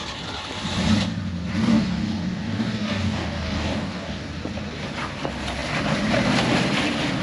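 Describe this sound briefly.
Off-road truck engine running at low speed and revving unevenly as it crawls a rocky trail.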